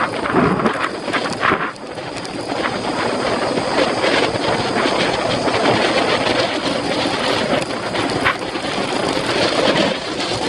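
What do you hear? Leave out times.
Wind buffeting the microphone of a bicycle-mounted action camera while riding in the rain, mixed with the hiss of tyres on a wet lane and frequent knocks and rattles from the bike on the rough surface.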